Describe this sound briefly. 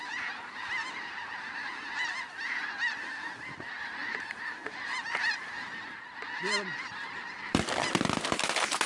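A large flock of snow geese calling overhead: many high, overlapping honks without a break.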